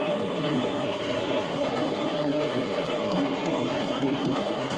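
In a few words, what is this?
tow truck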